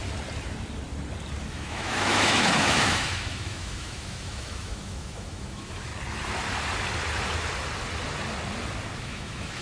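Small waves breaking and washing up a sandy beach, in slow swells of surf noise: the loudest about two and a half seconds in, a softer, longer wash from about six to eight seconds.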